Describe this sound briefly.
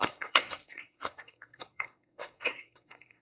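Close-miked chewing of tahu gimbal: fried tofu and bean sprouts with crisp crackers, giving many short sharp crunches.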